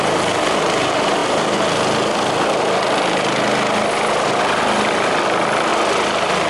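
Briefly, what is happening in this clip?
Airbus H145 air-rescue helicopter with a five-blade main rotor and twin turboshaft engines flying slowly and hovering low overhead: steady, loud rotor and turbine noise.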